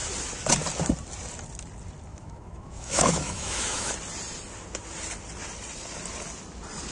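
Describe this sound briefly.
Junk being handled at a metal dumpster: a few brief knocks and scrapes.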